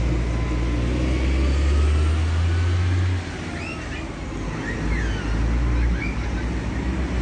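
Heavy truck engine running with a loud, steady low drone amid road traffic noise. The drone drops about three seconds in, then builds again.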